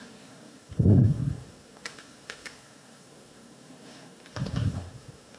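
Computer keyboard typing: a few scattered key clicks, with a low thump about a second in that is the loudest sound and a softer one near the end.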